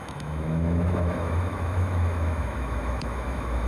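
Distant diesel passenger train approaching: a low engine rumble that swells about half a second in, with a brief pitched engine note near the start. A single sharp click about three seconds in.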